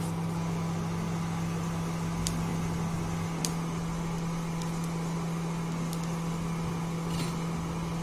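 Steady electrical hum of an induction cooktop running under a kadhai of hot oil, with a few faint ticks from cumin seeds crackling in the oil.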